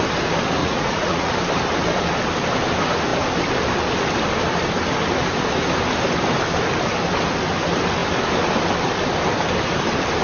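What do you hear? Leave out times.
Steady, even rushing noise, unchanging throughout: the masking sound bed of a subliminal audio track.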